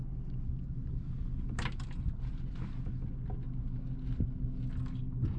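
Boat's motor running at a steady low hum, with wind on the microphone and a few knocks and clatters of gear on deck, the loudest about one and a half seconds in.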